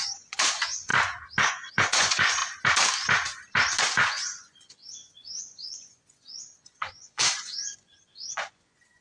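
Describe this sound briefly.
Machete hacking at bamboo: sharp chopping strikes in quick bursts.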